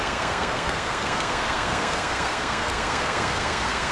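Steady rushing noise of a river in flood, running high and fast, with no breaks or changes.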